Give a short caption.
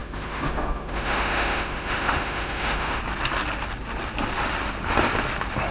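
Plastic packaging crinkling and rustling as it is handled.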